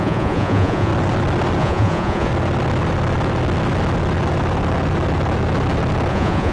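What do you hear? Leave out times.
Motorcycle engine running steadily at road speed, with heavy wind and road noise.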